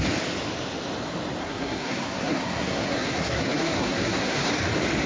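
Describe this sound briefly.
Baltic Sea surf washing onto a sandy beach: a steady wash of small breaking waves that swells and ebbs, with wind buffeting the microphone.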